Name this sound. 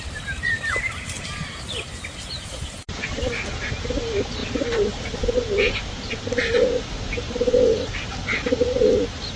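sheep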